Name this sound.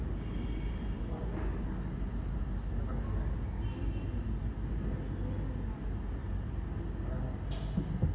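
room ambience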